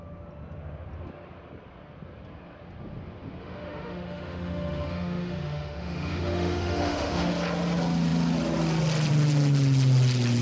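De Havilland Mosquito's twin Rolls-Royce Merlin V12 engines and propellers, growing steadily louder as the plane approaches and passes low and close. The engine note drops in pitch over the last few seconds as it goes by.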